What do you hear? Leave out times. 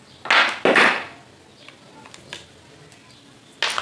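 Metal tools and the parts of a fan motor being handled during disassembly: scattered clicks, clinks and knocks.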